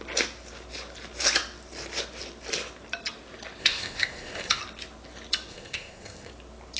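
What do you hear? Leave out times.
Close-miked eating sounds: chewing with many short, irregular mouth clicks as sauce-covered boiled potatoes and corn are eaten.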